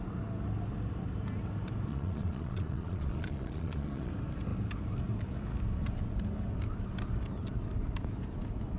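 A steady low rumble, with scattered light clicks and taps close by as a dog moves right against the microphone.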